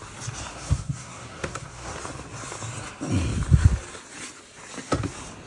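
Handling noises as a mesh dog vest is worked onto a Dogue de Bordeaux: fabric rustling and a few sharp knocks, with a louder low rumbling bump about three and a half seconds in.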